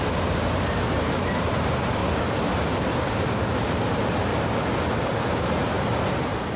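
Fast-flowing mountain river rushing over a rocky bed: a steady whitewater hiss that drops a little near the end.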